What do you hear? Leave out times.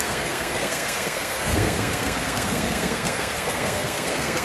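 Steady heavy rain pattering on water and ground, with thunder rolling through it.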